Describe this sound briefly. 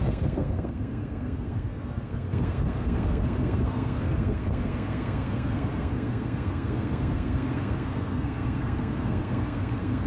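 Wind rumbling on the microphone on the open deck of a motor sightseeing boat, over the boat's engine and churning sea water.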